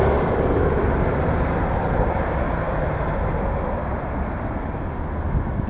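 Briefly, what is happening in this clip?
Steady outdoor street noise.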